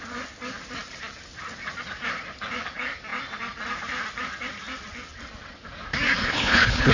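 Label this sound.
duck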